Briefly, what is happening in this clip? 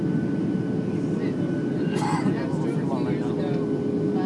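Steady cabin noise of a Southwest Boeing 737 in descent.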